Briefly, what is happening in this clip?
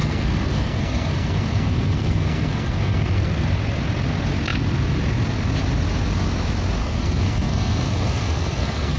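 Steady low drone of a cargo ship's running machinery heard inside the accommodation.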